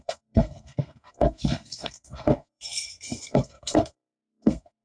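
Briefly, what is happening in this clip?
Sticky slime being kneaded and squeezed by hand close to the microphone, making many irregular short squelches and slaps.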